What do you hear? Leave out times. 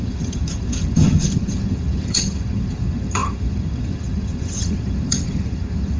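Sparse clicks and knocks of kitchen work: potato pieces and a knife being handled and set out on a tray.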